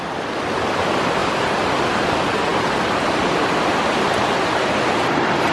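Small mountain creek spilling over a low cascade into a pool: steady rushing water, growing a little louder over the first second and then holding even.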